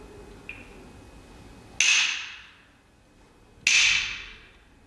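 Two sharp claps of a pair of wooden clappers struck together, about two seconds apart, each with a brief ringing decay. This is the signal that closes a zazen sitting.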